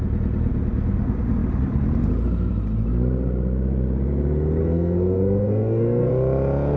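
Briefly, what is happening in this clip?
Motorcycle engine under way.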